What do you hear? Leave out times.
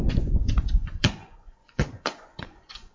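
Football being kicked against a wall over and over: sharp thuds of the kicks, the ball hitting the wall and bouncing on the ground, about a dozen impacts at an uneven pace.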